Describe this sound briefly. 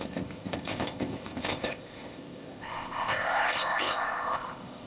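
Hand-cranked cast-metal meat grinder crushing hard lollipop candy: bursts of crunching and cracking as the auger breaks the candy, with separate sharp cracks and clicks between the bursts.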